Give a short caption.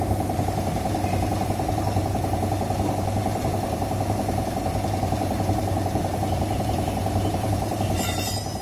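Air compressor motor running steadily at a constant pitch.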